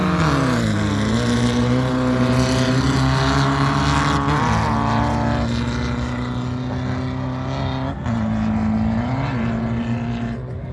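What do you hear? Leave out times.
Engines of air-cooled Volkswagen Beetle-based dirt-track race cars revving hard, their pitch climbing through each gear and dropping at the shifts.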